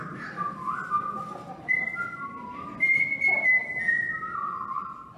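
A man whistling a short, wandering tune, one clear note at a time stepping up and down, in the idle, carefree way of someone playing dumb and pretending not to hear.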